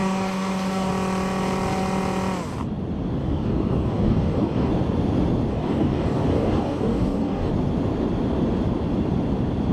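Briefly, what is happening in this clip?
Wind rushing over a GoPro mounted on a Bixler 2 model plane, with the whine of its electric motor and propeller.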